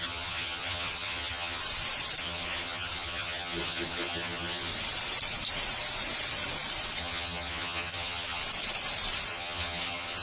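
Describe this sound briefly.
Chives pakoras frying in a little hot oil in a steel kadai: a steady sizzle with many fine crackles.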